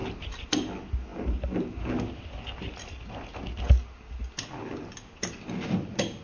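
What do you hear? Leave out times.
A small hand roller pressing foil-backed sound deadening mat onto a car's sheet-metal floor pan: irregular clicks, taps and scrapes as the edges are worked down tight, with a few low thumps.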